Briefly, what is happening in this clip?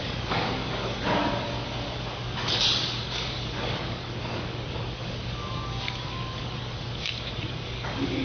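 A choir getting to its feet in a church: shuffling and rustling, scattered quiet voices and a couple of sharp knocks, over a steady low hum.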